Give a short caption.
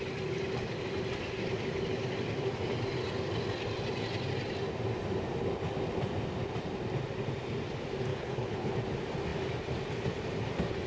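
Railway carriage rolling slowly through a station, heard from an open carriage window.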